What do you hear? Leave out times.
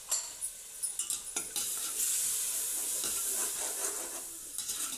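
Onion-tomato masala with spices sizzling in hot oil in a metal pot while a steel ladle stirs it, clicking and scraping against the pot several times. This is the masala being fried (bhuna) until the oil separates.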